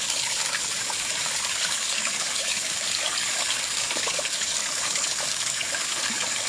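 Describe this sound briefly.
Steady trickle of running water, with a faint steady high whine above it.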